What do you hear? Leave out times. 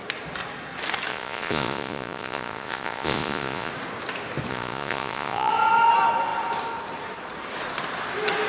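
Live ice hockey rink sound: sharp knocks and thuds of sticks, puck and boards during play, with voices calling out in the arena.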